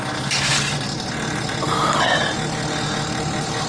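Refrigerator running with a steady low hum, with a couple of brief clicks.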